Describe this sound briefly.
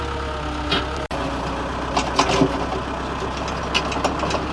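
Caterpillar backhoe loader's turbocharged diesel engine running steadily and faintly.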